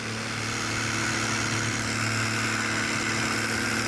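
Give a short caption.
Single-engine light aircraft's piston engine droning steadily, heard from inside the cabin.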